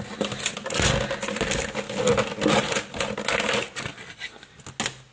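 Plastic and cardboard packaging being handled: light crinkling and small clicks, with one sharp click about half a second in and a couple of taps near the end.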